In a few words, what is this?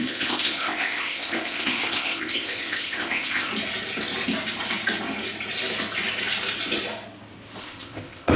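water tap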